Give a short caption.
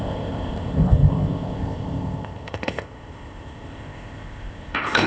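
Semi truck's diesel engine idling, heard from inside the cab.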